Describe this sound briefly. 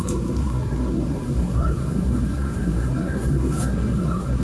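A faint siren wailing slowly.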